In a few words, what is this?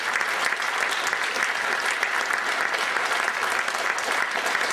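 audience applause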